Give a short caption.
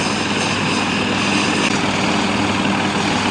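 Bell UH-1Y Venom helicopter running on the ground, its twin turboshaft engines and turning rotors making a steady drone with a low hum.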